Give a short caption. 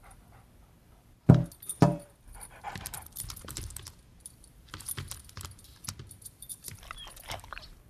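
A dog moving about, with faint jingling like collar tags and scattered light clicks.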